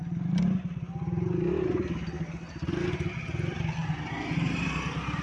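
A motor running steadily with a low, rapid throb, with light scraping and clatter over it from hand work on a sewing machine's presser-foot lifter as it is rubbed with sandpaper and turned in its hole.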